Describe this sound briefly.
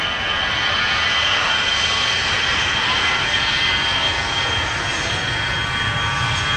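Twin General Electric TF34 turbofans of an A-10 Thunderbolt II at high power as it accelerates down the runway on its takeoff roll: a steady high whine over the roar.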